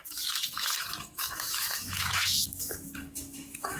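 Paper rustling in short, irregular crinkles as the pages of a Bible are leafed through to find a passage.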